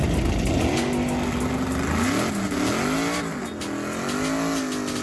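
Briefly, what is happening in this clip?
Drag car's engine revving hard.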